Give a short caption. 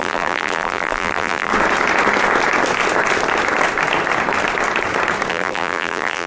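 Audience applause, many hands clapping.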